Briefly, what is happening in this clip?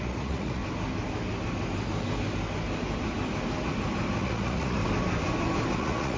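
XPT diesel-electric passenger train arriving: the power car's engine and the rolling of the wheels over the track grow steadily louder as it draws near.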